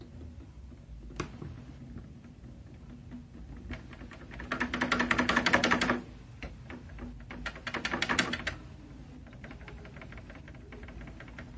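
Two bursts of rapid clicking and rattling, the first with a low steady buzz under it, from tapping and prodding components on a CRT television's circuit board while hunting for a bad contact.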